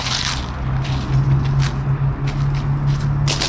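Footsteps on dirt ground scattered with dry fallen leaves, a series of short crackling steps under a low steady hum.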